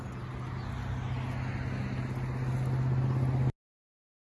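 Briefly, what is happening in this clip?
A steady low engine hum over outdoor noise, growing louder.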